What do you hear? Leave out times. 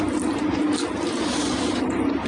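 Fingers mashing and mixing cooked rice with butter paneer gravy on a plate: soft wet squishing with many small sticky clicks, over a steady low hum.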